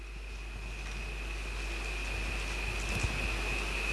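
Steady low hum and hiss with a thin, high-pitched whine, slowly growing louder, and a couple of faint clicks near the end.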